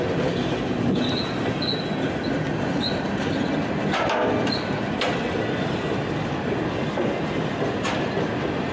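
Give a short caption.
A long string of open-top work-train cars rolling past at speed.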